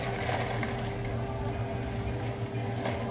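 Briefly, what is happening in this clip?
Shredded cabbage shaken from a plastic bag into a hot skillet: the bag crinkles and the food sizzles softly in the pan, over a steady low hum.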